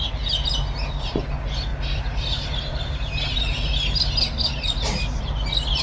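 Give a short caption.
Many birds chirping and calling in dawn chorus, short chirps and trills on and off, over a low steady rumble.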